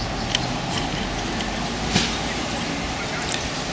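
Steady low outdoor background noise, with two faint clicks as multimeter test leads are handled and connected to the solar panel's cables.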